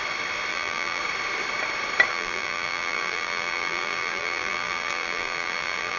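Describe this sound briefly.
KitchenAid stand mixer with a dough hook running steadily, a constant motor whine, as it works liquid into flour for bread dough.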